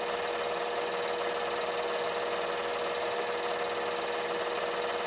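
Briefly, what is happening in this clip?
8mm film projector running: a steady mechanical whir with a constant hum.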